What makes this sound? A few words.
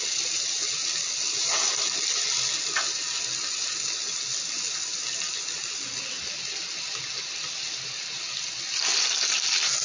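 frying oil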